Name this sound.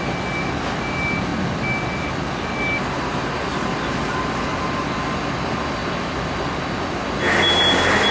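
forklift beeper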